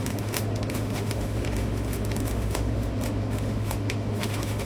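Scattered light ticks and faint rustling as small plastic zip-lock bags of diamond-painting drills are handled on a tabletop, over a steady low hum.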